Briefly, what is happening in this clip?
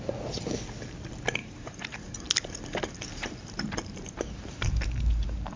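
Close-miked chewing of a mouthful of pasta and stewed meat, with many wet mouth clicks and smacks.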